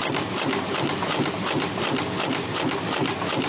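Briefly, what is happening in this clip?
Metal clanking and clinking over a steady machine hum from a metal-forming press.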